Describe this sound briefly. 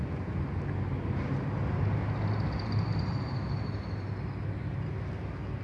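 Street ambience: a steady low rumble of traffic.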